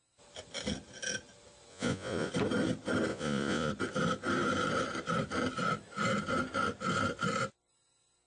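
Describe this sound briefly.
Repeated harsh scraping or rasping strokes.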